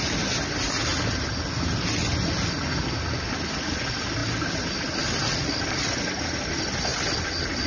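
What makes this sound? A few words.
shade net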